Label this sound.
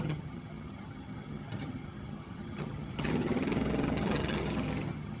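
hydraulic hammer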